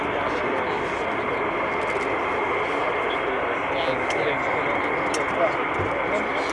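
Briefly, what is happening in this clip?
Lockheed U-2S's single General Electric F118 turbofan running at taxi power: a steady jet noise with a high whine held on one pitch.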